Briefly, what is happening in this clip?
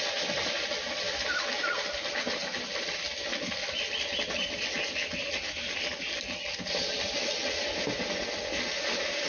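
Rice vadas deep-frying in hot oil: a steady sizzle.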